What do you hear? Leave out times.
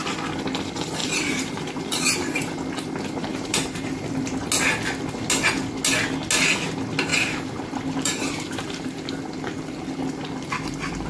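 A spatula scraping and knocking against a cast iron pan as a thick mutton curry is stirred: irregular clicks and scrapes.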